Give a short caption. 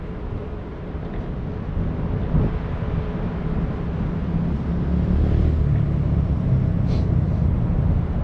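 Steady rumbling rush of wind and rolling noise from a bicycle in motion, strongest in the low end.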